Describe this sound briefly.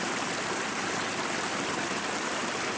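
Shallow rocky stream running over stones: a steady rushing and babbling of water.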